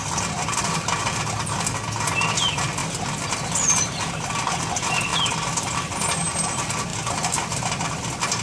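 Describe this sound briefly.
Small birds chirping.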